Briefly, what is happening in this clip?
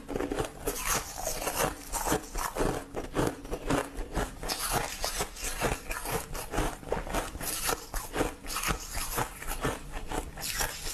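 Close-miked biting and chewing of frosty ice chunks: a dense run of crisp crunches and crackles.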